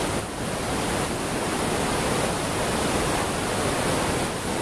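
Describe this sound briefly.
The Cahabón River's whitewater rushing over boulders and plunging into the cave where the river runs underground, a loud, steady rush of water.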